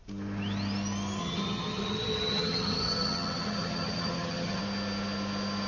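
Vacuum cleaner switched on with a click about half a second in, its motor spinning up with a rising whine that levels off into a steady hum and high-pitched whine.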